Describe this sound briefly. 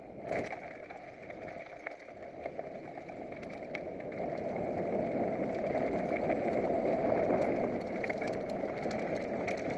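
Mountain bike riding fast down a dirt and gravel trail, heard from a camera on the bike or rider: a steady rush of wind and tyre noise with rattles and knocks from the bike over bumps.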